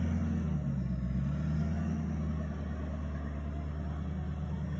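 Humvee engine running steadily at low speed as the vehicle crawls up a rocky gravel trail, a continuous low drone whose pitch shifts slightly about a second in.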